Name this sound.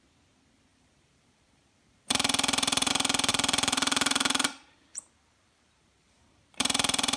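ignition coil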